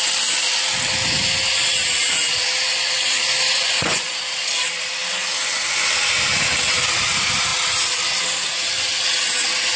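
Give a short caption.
Angle grinder running with a steady whine, cutting into a golf cart's body panel in repeated rasping passes.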